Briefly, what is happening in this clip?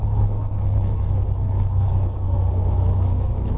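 ATV engine running steadily as the machine drives along a dirt trail.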